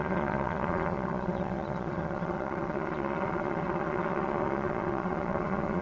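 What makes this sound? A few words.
helicopter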